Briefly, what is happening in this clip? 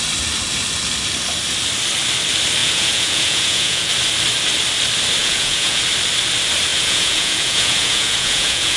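A fountain's jets spraying and splashing into the basin: a steady, unbroken noise of falling water.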